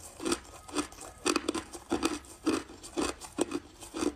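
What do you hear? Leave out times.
Shaved and crushed ice being chewed close to the microphone.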